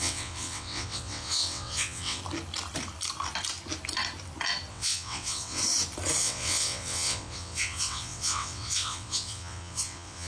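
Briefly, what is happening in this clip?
A person chewing food close to the microphone, with many irregular wet clicking and smacking mouth sounds over a faint steady low hum.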